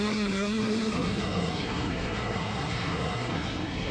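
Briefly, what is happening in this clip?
Dirt bike engine ridden hard around a motocross track, its pitch climbing and falling back over and over as the throttle is opened and closed and the gears change.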